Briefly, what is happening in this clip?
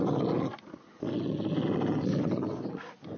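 A dog snarling and growling aggressively in rapid, choppy bursts, the sound of an attacking dog.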